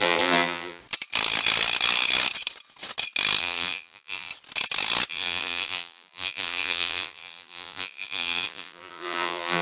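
Palm-held air sander run in several short bursts on a bare sheet-steel fender panel, smoothing the metal: a hissing scratch with a steady high whine, stopping and starting a few times.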